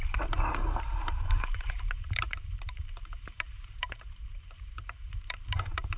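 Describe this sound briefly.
Close handling of a live mud crab as its claws are tied with string: many quick clicks, ticks and rustles from the shell, claws and string, over a steady low rumble.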